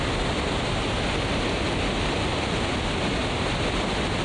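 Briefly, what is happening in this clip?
Steady, unbroken rush of fast-flowing water, like a stream or small waterfall close by.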